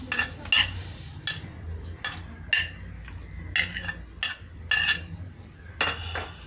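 A steel spoon scraping and knocking against a ceramic plate as chopped vegetables are pushed off it. About a dozen sharp, ringing clinks come at an irregular pace, one every half second or so.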